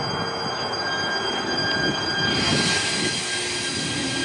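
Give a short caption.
JR Shikoku 8600 series electric express train pulling away and running past close by, growing louder.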